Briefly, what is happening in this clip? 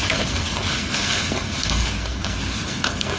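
Eating sounds: chewing and mouth noises, with a handful of sharp clinks of a metal fork and spoon against the plate and a king crab leg's shell.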